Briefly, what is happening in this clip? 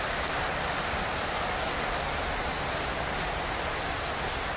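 Steady rushing of flowing river water: an even hiss that stays level throughout.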